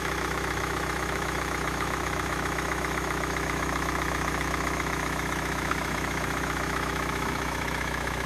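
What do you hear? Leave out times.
BMW 204D4 2.0-litre four-cylinder turbodiesel idling steadily and evenly, a sign that the engine runs well.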